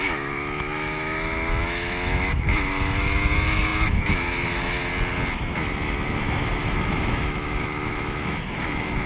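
Dirt bike engine under way, heard from the rider's helmet camera: its pitch climbs and then drops sharply several times, as with gear changes, over a low rumble of wind on the microphone.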